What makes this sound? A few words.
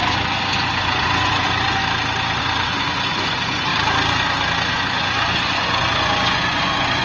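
tractor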